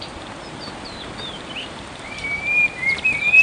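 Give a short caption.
Small songbirds chirping now and then.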